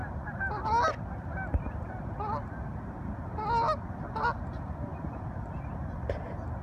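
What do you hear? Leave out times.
Waterbirds calling.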